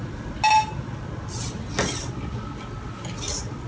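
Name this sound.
servo motor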